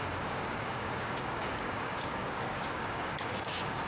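Steady hiss with a few faint, scattered clicks, and a small cluster of them near the end.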